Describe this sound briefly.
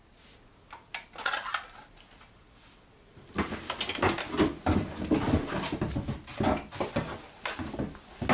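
Small hard objects clattering and clinking as they are handled and rummaged through, like dishes and utensils knocking together.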